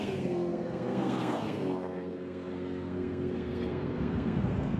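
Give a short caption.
Racing cars flying past at speed one after another, each engine note dropping sharply in pitch as the car goes by.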